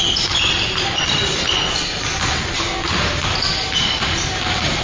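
Many basketballs bouncing irregularly on a hardwood gym floor as players dribble and shoot in warm-ups, echoing in the big gym, with short high squeaks of sneakers on the floor.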